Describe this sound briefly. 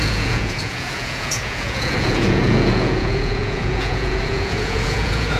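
Passenger riverboat's engines running steadily under way, heard from the open deck with water and wind noise.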